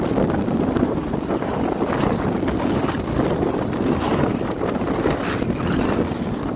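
Wind rushing and buffeting over the microphone of a skier moving downhill, mixed with skis hissing and scraping over packed, groomed snow.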